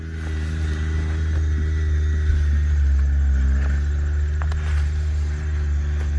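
A steady low engine hum that comes in at the start and holds at an even pitch, with a faint high whine above it and a couple of light clicks.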